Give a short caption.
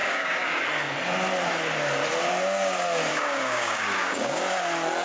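Rally car engines revving hard, the pitch climbing and dropping again and again as the cars accelerate, shift gears and lift off the throttle through the stage's bends.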